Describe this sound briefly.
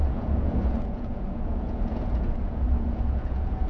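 Bova FHD coach's diesel engine and drivetrain pulling on the road, heard from inside the cab as a steady low rumble. The engine note steps several times as the ZF AS-Tronic 12-speed automated gearbox is shifted through its gears by hand.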